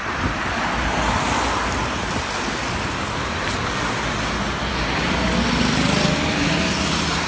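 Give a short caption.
Road traffic going round a roundabout: a steady hum of passing cars.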